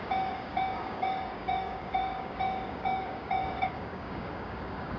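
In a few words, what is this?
railroad crossing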